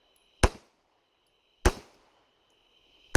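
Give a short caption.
Semi-automatic pistol fired in a low-light practical pistol stage. It starts on a shot-timer beep.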